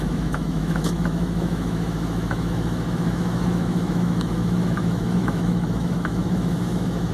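Vehicle engine running steadily while driving on a wet road, heard from inside the cabin as an even hum over road noise, with a few faint ticks.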